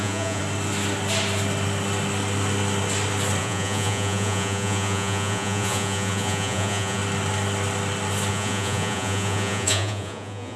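Rotary washout machine for photopolymer plates running, its motor and turning steel drum giving a steady low electric hum. The hum stops suddenly near the end.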